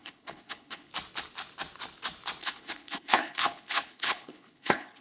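Chef's knife chopping curly kale on a wooden cutting board in quick, even strokes, about five or six a second.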